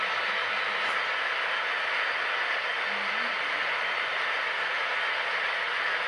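Steady rolling hiss of HO-scale model trains running on the layout's track.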